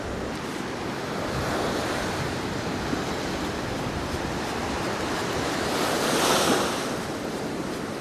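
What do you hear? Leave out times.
Sea surf washing in steadily, with wind buffeting the microphone.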